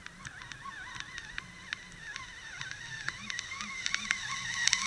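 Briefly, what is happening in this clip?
Underwater camera on a fishing line being hauled up through the water.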